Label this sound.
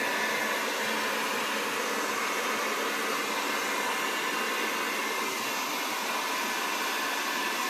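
hair dryer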